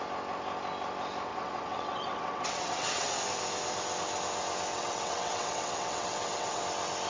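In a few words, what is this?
airbrush compressor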